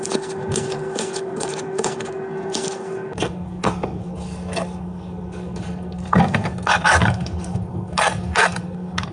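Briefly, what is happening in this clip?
Kitchen knife cutting pineapple on a plastic cutting board: a run of sharp knocks as the blade meets the board. Later the chunks are scraped off the board into a plastic storage container.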